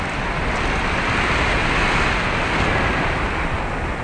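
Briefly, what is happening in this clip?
Rushing air buffeting the microphone of a model aircraft's onboard camcorder as it descends to land, growing louder.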